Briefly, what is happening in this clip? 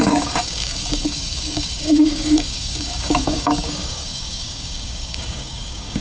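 Metal silverware clinking and tapping against a plate.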